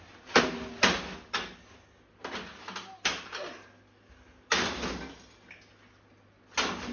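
Sharp blows and clattering as a GE 26CT622 CRT television, its picture tube already broken open, is smashed apart with a hammer. About nine impacts come in uneven clusters, the loudest about half a second in.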